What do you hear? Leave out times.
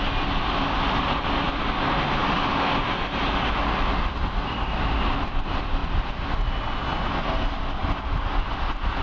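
Boeing 777 airliner's twin jet engines running steadily at low taxi power, a continuous jet noise with a faint steady hum beneath it.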